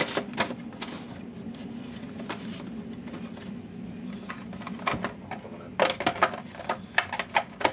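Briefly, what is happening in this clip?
A cardboard gadget box and its paper insert being handled.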